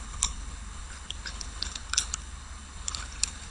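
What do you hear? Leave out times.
Close-miked ASMR handling sounds: faint crinkly crackling and rustling right at a binaural microphone, with a few sharp clicks.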